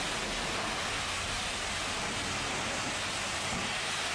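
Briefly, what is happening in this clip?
Pressure-washer jet spraying steadily against the metal-framed deck panels of a livestock truck, a continuous hiss with water splashing and running off as the soap foam is rinsed away.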